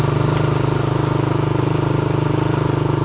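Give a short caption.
Motorcycle engine running at a steady cruising speed, an even hum that holds nearly unchanged.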